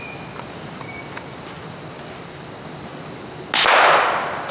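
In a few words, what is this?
rifle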